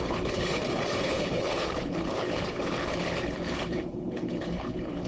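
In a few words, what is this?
aluminum foil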